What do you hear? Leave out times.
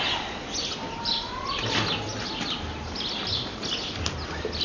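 Small birds chirping repeatedly in short, high notes, with an occasional faint click.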